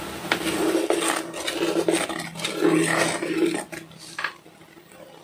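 Electric kitchen grinder running with a steady motor hum and a swelling, rough grinding noise, dying down about four seconds in.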